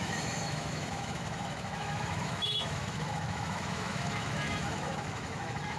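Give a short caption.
Gridlocked street traffic, with engines of motorbikes, auto-rickshaws and cars running at a standstill in a steady low rumble. Vehicle horns honk now and then.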